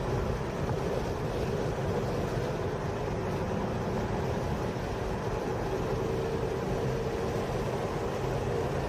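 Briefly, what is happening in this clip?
A 2012 Audi A5's engine pulling at mid revs, heard inside the cabin over steady road and wind noise as the car laps a racetrack.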